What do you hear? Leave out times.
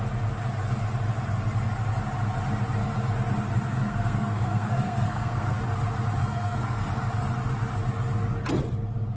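Chevrolet V8 of a 1970 Chevelle SS idling steadily, with no revving.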